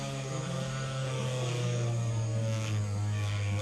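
Small hand-held electric mini drill running with a steady electric whine, drilling through the thin plastic wall of a container. Its pitch sags a little near the end as the bit loads up.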